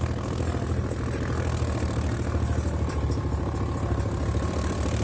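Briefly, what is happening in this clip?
ATV engine running steadily under throttle as the quad churns through deep pond water, with the splash and wash of the water around it.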